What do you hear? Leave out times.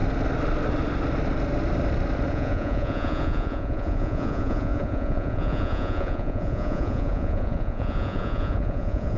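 Kawasaki KLR 650 motorcycle's single-cylinder four-stroke engine running steadily while riding, with wind and road noise over it.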